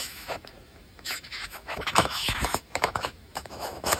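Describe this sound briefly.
A picture book being opened and its pages turned by hand.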